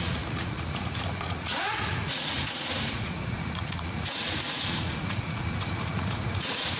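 Hand ratchet tightening a bolt: repeated short bursts of ratchet clicking, often in pairs, a second or two apart, over a steady low hum.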